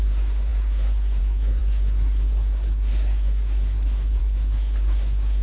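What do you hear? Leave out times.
Steady electrical mains hum, a low tone with a ladder of higher overtones.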